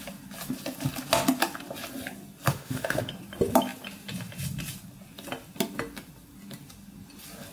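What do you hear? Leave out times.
A silicone spatula folding thick egg-yolk custard into whipped mascarpone in a glass bowl. Soft wet stirring sounds come with many irregular taps and scrapes of the spatula against the glass.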